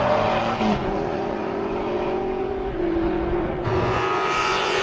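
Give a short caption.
Race-tuned MG-B GT's dry-sumped, naturally aspirated 4.6-litre Rover V8 racing up a hillclimb course, revving hard through the gears, its note rising and falling as it approaches and passes. Heard in three stretches from different spots along the road.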